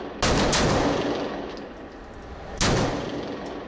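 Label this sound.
pistol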